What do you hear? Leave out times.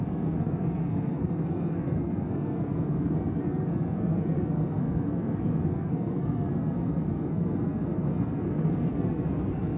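Steady drone of a jet airliner in flight, heard from inside the passenger cabin, low and even.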